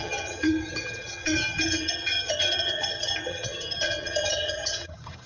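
Several bells of different pitches on grazing livestock, clanking irregularly as the animals move; the ringing stops abruptly near the end.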